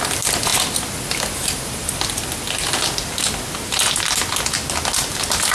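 Crinkly toy packaging being handled and pried open, crackling in short spells at the start and again from about three and a half seconds in, with a quieter stretch in between.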